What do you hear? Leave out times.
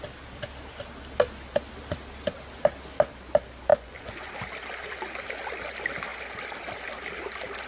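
Chopping.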